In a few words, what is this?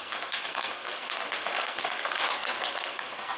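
plastic bag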